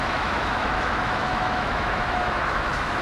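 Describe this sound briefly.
Four-engined Airbus A380 jet engines on final approach and landing: a steady, even roar.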